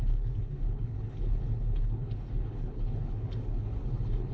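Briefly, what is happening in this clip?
Bicycle rolling along an asphalt road: a steady low rumble of wind on the camera microphone and tyre noise.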